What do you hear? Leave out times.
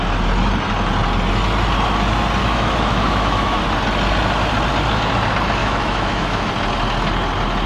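2002 International 4300 truck's International DT466 inline-six turbo diesel running steadily.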